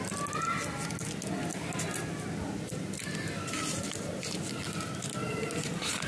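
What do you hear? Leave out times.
Candy wrapper, printed plastic over a foil inner layer, crinkling and crackling in quick irregular clicks and rustles as fingers peel it open from a chewy lollipop.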